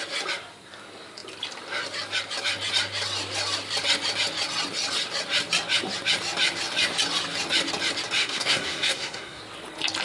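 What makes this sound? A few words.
whisk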